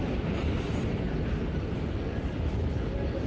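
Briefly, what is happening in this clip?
Steady running noise of an R160B Siemens subway car moving through a tunnel, heard from inside the car: an even rumble of wheels on rail and car body, with no let-up.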